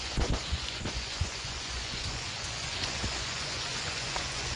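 Footsteps on a dirt forest trail, a few thuds of shoes and rustling, over a steady hiss of rain falling on the leaves.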